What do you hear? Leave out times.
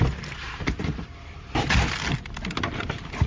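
Bags being loaded and shifted around on a car seat: a run of irregular thumps and knocks with rustling in between.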